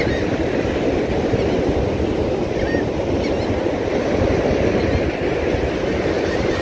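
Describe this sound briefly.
Ocean surf breaking and washing up the sand, a steady rushing, with a few faint short high chirps over it.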